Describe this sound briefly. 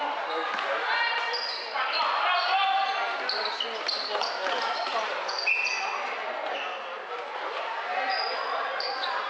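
Basketball bouncing on a sports-hall court amid indistinct shouting from players and onlookers, echoing in the large hall, with short high squeaks now and then.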